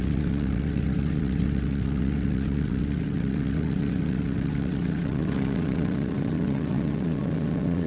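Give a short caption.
Long-tail boat engine running steadily, with water rushing along the hull.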